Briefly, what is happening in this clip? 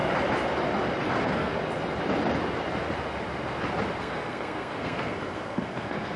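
London Underground 1983 Tube Stock train running on the rails, its wheels clacking over rail joints. The rumble builds early on and stays strong.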